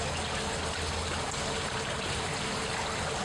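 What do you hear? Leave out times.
Small fountain trickling steadily, with a constant low hum and a steady mid-pitched tone underneath.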